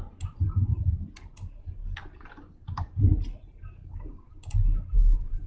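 Irregular clicking from a computer input device while on-screen scratch work is being erased: a dozen or so sharp clicks spread unevenly, with a few soft low thumps about three and five seconds in.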